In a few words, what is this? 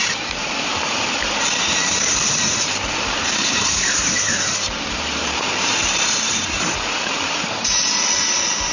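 table saw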